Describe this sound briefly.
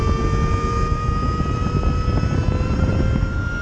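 Energica Ego electric motorcycle's motor whining under way, over heavy wind rush.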